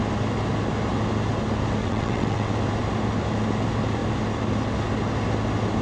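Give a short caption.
Zenith STOL CH701's Rotax 912ULS engine and propeller in cruise flight: a steady, unchanging drone with a low hum.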